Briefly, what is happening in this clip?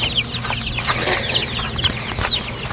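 Young poultry peeping.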